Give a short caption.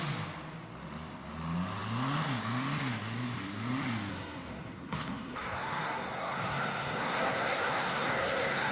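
Off-road buggy engine revving up and down rapidly several times as it climbs.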